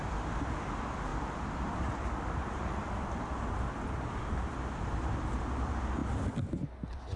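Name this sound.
traffic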